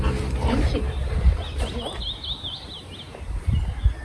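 Low rumble of wind on the microphone outdoors. Near the middle a small songbird sings a rapid, high, up-and-down trill for about a second. A faint short pitched sound comes in the first second.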